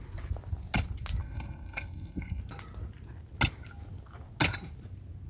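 Sharp knocks of something hard striking, five at uneven spacing about a second apart, two close together about a second in, over faint low background noise.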